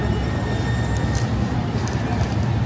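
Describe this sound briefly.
Steady city street noise at night: a continuous low rumble of traffic and engines, with a few faint brief clicks.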